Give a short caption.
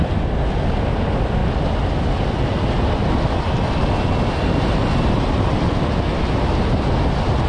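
Car driving along a road: steady road and wind noise with a deep rumble.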